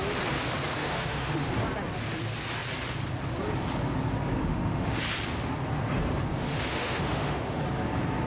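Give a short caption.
Wind buffeting the microphone in gusts over the steady low hum of a boat's engine, with waves washing against the hull.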